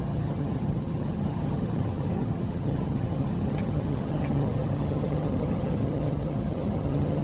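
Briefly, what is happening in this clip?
Cabin noise of a Cessna 208 Caravan's single PT6A turboprop engine and propeller on final approach: a loud, steady drone.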